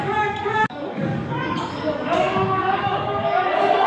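Basketball being dribbled on a hardwood gym floor, with players' voices calling out in the echoing gym. The sound cuts off abruptly about a second in and picks up again on a new stretch of play.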